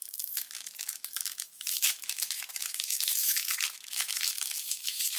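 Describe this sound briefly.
Foil booster-pack wrapper crinkling and crackling as it is handled and torn open, a dense run of sharp crackles.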